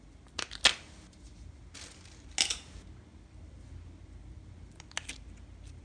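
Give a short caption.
Sharp clicks of a small plastic slime case being handled and its compartment lids snapped open, five or six over the stretch.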